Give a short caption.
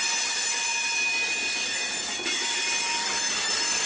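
Freight train wheels squealing on curved track as covered hopper cars roll slowly past, several steady high-pitched tones over the rumble of the cars.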